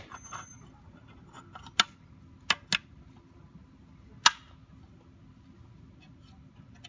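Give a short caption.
Plastic and metal mounting brackets and casing of a Lenovo M700 Tiny mini PC being handled and fitted together: scattered sharp clicks and clacks.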